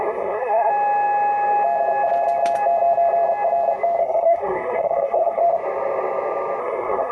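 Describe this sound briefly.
Receiver audio from a Yaesu FT-950 HF transceiver on the 10-metre band in CW mode: steady band hiss through the narrow filter.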